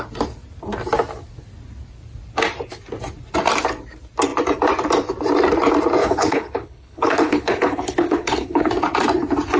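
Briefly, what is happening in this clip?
Quick runs of sharp clicks and taps from fingers handling the hard plastic body of a Tonka toy ambulance, with short pauses between runs.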